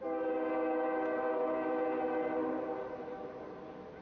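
Nathan K5HL five-chime locomotive air horn sounding one long blast: several notes together, starting abruptly, then weakening about three seconds in and trailing on more quietly.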